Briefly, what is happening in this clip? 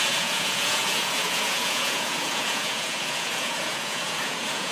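An FRC robot's electric drive motors and gearboxes running as it drives away on carpet: a steady whirring noise that slowly fades as the robot moves off.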